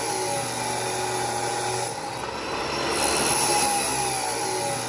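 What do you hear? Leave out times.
Abrasive chop saw running, its cut-off wheel grinding through 1-inch mild steel strapping: a steady whine over a harsh grinding noise.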